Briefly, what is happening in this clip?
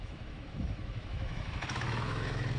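A motor scooter riding past.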